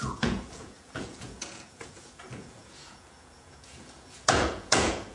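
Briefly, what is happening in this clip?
A series of irregular thumps and knocks, ending with four loud thumps in quick succession.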